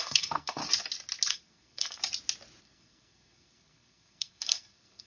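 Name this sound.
plastic wrapper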